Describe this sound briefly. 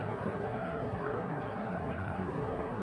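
Wind rushing over the microphone of a bicycle-mounted camera while riding at cycling speed, with distant voices of people in the street.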